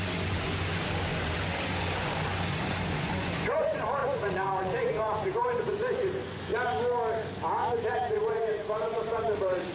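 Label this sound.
airplane engine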